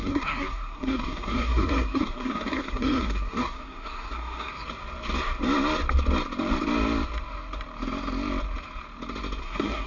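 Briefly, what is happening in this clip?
Dirt bike engine rising and falling with the throttle as it rides a rough, muddy trail, heard from a camera mounted on the bike, with a steady low rumble and the clatter and knocks of the bike over roots and bumps.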